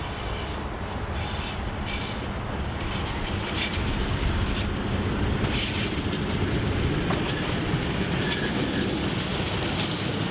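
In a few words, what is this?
diesel train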